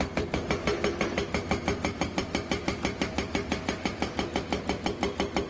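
Hydraulic breaker on a Hyundai excavator hammering rock in a rapid, even rhythm of about seven blows a second, over the excavator's running engine. The hammering stops just before the end.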